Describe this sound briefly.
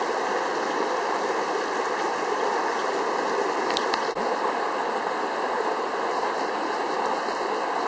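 Small mountain stream running over rocks, a steady, even babble of water.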